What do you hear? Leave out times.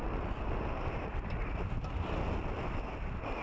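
Wind buffeting the microphone: a loud, steady rushing that rises and dips in short gusts.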